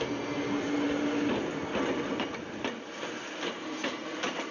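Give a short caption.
Former Tokyu two-car electric train pulling out and passing by, its wheels clicking over rail joints and points in a fast, irregular run of clicks over a steady rumble.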